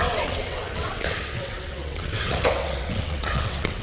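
Pickleball paddles striking the hard plastic ball during a rally, a few sharp pops spaced a second or so apart, echoing in a large indoor hall.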